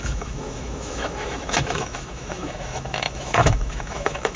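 Handling noise: two sharp clicks about two seconds apart, then a quick run of lighter clicks near the end.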